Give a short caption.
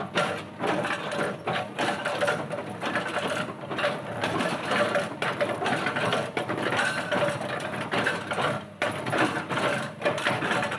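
Hydraulic rock breaker on a Cat tracked excavator hammering boulders: rapid, continuous pounding of the steel chisel against rock over the excavator's engine, with a few brief pauses in the later part.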